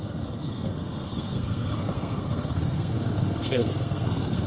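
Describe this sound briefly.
Motorcycle engine running steadily at cruising speed while riding, with road noise.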